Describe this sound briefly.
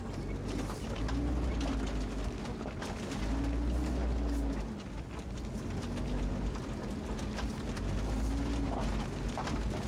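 Inside the cabin of a 2020 Kia 4x4 driving slowly over a rocky dirt track.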